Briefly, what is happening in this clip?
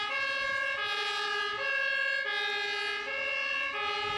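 Emergency-vehicle two-tone sirens.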